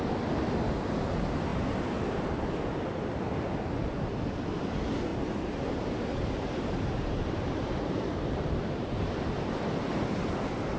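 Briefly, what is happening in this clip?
Rough sea surf breaking and washing over shoreline rocks, a loud, steady rush, with wind buffeting the microphone.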